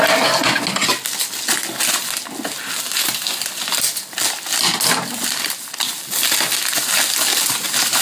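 White plastic mailer bag crinkling and rustling with sharp crackles as it is cut with scissors and pulled open by hand.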